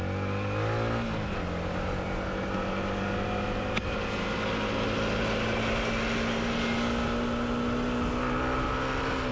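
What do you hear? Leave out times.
Yamaha MT15's single-cylinder engine under way.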